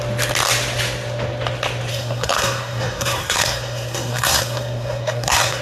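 Cooked king crab leg shell cracking and crackling in the hands as the meat is pulled out: about five sharp snaps roughly a second apart, over a low steady hum.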